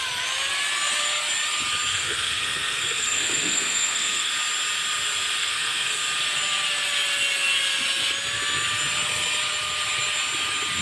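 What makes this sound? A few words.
power tool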